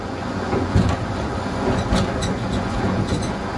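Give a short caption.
ČD class 854 diesel railcar heard from its driver's cab: the diesel engine running steadily while the wheels click over points and rail joints.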